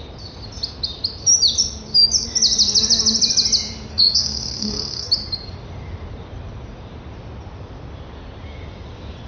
Soundscapes > Nature
A morning recording at George Hayes Staffordshire Wildlife Trust site.
ambience, birds, day, field, recording, time